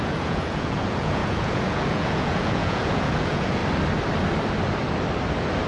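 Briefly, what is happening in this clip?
Sea waves rushing in a steady wash, with wind on the microphone.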